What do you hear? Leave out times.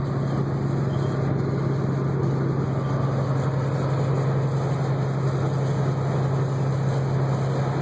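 Steady engine drone and road and wind noise inside a truck's cab at highway speed, with a strong low hum throughout.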